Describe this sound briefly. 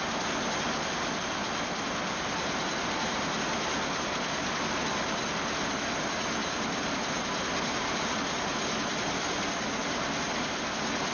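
Burmeister & Wain seven-cylinder two-stroke marine diesel (DM742 VT2 BF90) running at a steady speed, heard up close beside its exhaust valve gear: a loud, dense, unchanging mechanical noise.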